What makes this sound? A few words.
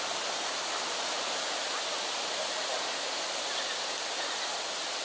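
ambient noise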